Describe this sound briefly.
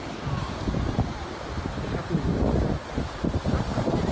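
Atlantic surf breaking and washing up a sandy beach, a steady rush.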